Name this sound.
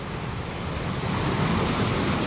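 noise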